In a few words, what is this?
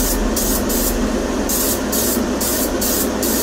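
aerosol spray can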